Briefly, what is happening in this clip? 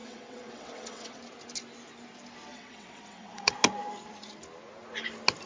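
Steel claw-hammer head clinking against a terrazzo stone floor as it is handled and set down: three quick double clinks, over a faint steady hum.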